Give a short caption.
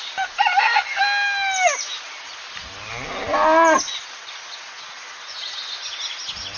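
Cattle mooing: several separate calls, each falling in pitch, with small birds chirping in between.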